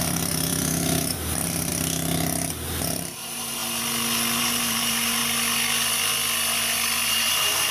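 A pneumatic stone-carving tool on its air hose working against stone in three short runs, then, from about three seconds in, an angle grinder cutting into stone with a steady whine.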